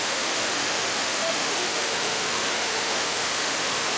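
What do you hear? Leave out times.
A large concrete dam's spillway releasing water through its open gates, the torrent pouring down the dam face in a loud, steady rush.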